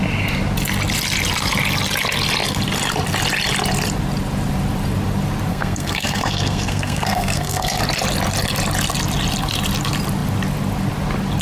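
Milk poured from a glass bowl into a bowl of chopped watermelon, splashing and trickling in two spells, the first about half a second in and the second near the middle. A steady low hum runs underneath.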